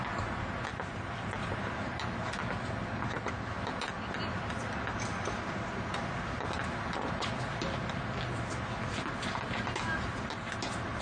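Tennis ball impacts on a hard court: a string of sharp, irregular pops from racket strikes and ball bounces, with a cluster around the serve and another late in the rally.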